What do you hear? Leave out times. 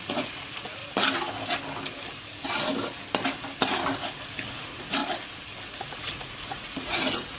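A perforated metal spatula stirring and scraping prawn and drumstick thokku around a kadai of hot oil.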